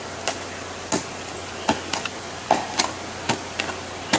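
Wooden stick shovel digging out a fire pit in forest soil: a run of short, sharp knocks, a little more than one a second, the loudest near the middle.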